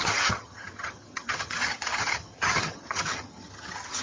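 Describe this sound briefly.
Scissors cutting through a sheet of red paper close to the microphone: an uneven run of crisp snips, with the paper rustling and crinkling between cuts.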